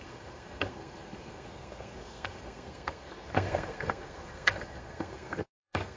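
A few light taps and knocks of a plastic Littlest Pet Shop figurine set down and moved by hand on a wooden tabletop, over faint room noise. The sound cuts out briefly near the end.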